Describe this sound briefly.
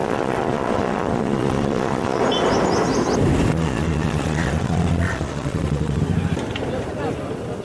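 A motor vehicle's engine runs under road and wind noise while on the move, its note stepping up and down with speed.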